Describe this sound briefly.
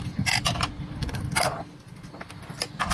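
Scattered light metallic clicks and taps, about a dozen, as small steel check-valve discs and parts are set by hand into the exhaust valve pockets of a John Deere hydraulic pump housing.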